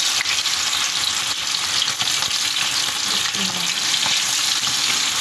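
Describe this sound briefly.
Marinated, flour-coated chicken pieces deep-frying in hot oil in a wok. The frying makes a steady, dense sizzle with fine crackling as the chicken is half-fried to give it colour.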